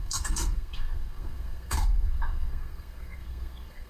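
A few sharp clicks from a computer keyboard and mouse: two close together about half a second in and a louder one about two seconds in, over a low room hum.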